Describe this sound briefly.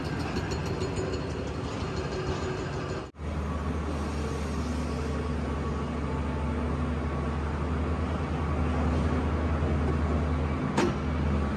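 Excavator engine running steadily.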